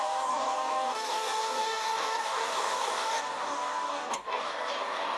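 Metal lathe running steadily as it turns a duralumin fitting, a steady machine hum with several fixed tones. A single sharp click about two-thirds of the way through, and the sound cuts off suddenly near the end.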